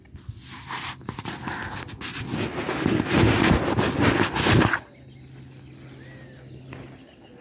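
A hooked fish thrashing and splashing at the water's surface on a fishing line, building over about five seconds to its loudest near the end, then cutting off abruptly.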